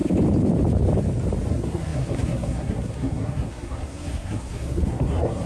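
Wind buffeting the microphone as a low rumble, with a strong gust starting about a third of half a second in that eases after a second or so, then a steadier lower rumble.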